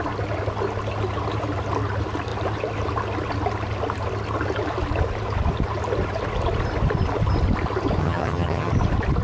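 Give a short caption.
Electric trolling motor humming steadily as it pushes the canoe, with water trickling and gurgling along the hull.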